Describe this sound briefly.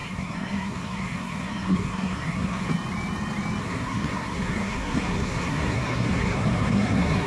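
Level crossing warning alarm sounding a repeating yodel, which the uploader reports as faulty.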